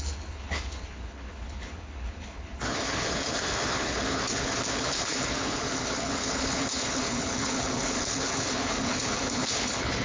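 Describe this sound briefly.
MIG welding arc running steadily as the new wear-plate skin is welded into an excavator bucket.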